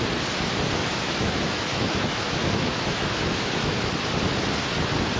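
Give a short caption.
Firecrackers loaded on a ceremonial cart going off nonstop: a loud, dense crackle of rapid bangs running together without a break.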